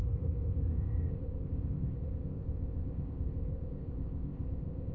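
Steady cabin noise of an airliner descending on approach with its flaps extended: a deep, even rumble with a constant hum held at one pitch above it.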